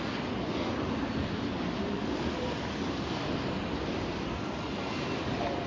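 Wind blowing hard across the microphone: a steady rushing noise with low, uneven buffeting rumble underneath.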